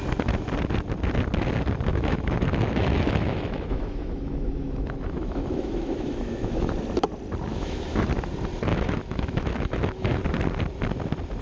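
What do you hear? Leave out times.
Heavy wind buffeting on the microphone of a camera riding on a moving Vespa LXV 150 scooter, with the scooter's single-cylinder four-stroke engine running underneath.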